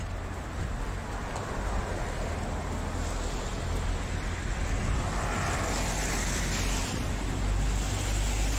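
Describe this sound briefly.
City street traffic: cars driving past over a steady low rumble.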